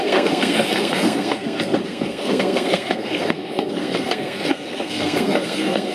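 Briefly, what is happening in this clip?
Steam-hauled passenger coaches running along the line, heard from a carriage window: a steady rolling rumble with the wheels clicking over the rail joints.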